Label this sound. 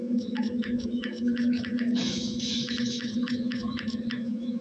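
keyboard taps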